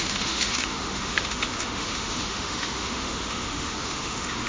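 Apple cider vinegar pouring in a steady stream from a plastic jug into a shallow plastic tray already filling with liquid.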